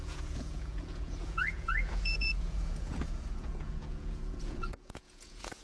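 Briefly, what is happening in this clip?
Car engine idling steadily just after a remote start from the alarm system's key fob, a low even hum.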